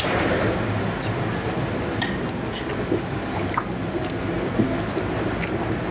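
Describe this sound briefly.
Close-miked chewing of fried chicken: wet, squelching mouth sounds, with short sharp clicks of metal chopsticks and crunches scattered throughout.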